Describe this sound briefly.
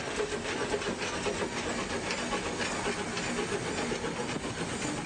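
Steam locomotive running along the line, heard from its cab: a steady, loud mix of engine and wheel-on-rail noise.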